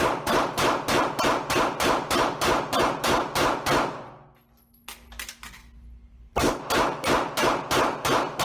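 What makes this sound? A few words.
pistol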